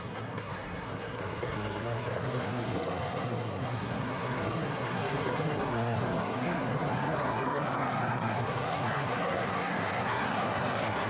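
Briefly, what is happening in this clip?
Articulated trucks passing on the road.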